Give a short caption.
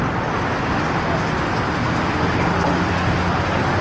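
Essannee rail grinder tram running slowly along street tram track with a steady low rumble of motor and wheels.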